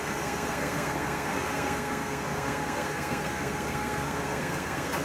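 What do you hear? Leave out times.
City bus running, heard from inside: a steady engine and road noise.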